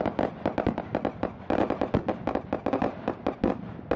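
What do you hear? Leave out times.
Strings of firecrackers hung beneath a tethered hot-air balloon going off in a continuous rapid crackle of bangs.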